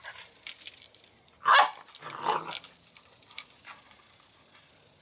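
Airedale Terrier puppy, 10 weeks old, giving two short barks in quick succession about one and a half seconds in while playfully attacking a broom, with a few faint taps before and after.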